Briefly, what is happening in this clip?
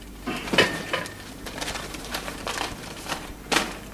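Short bursts of paper rustling and crinkling as a wad of banknotes and a savings book are handled and the notes fanned out.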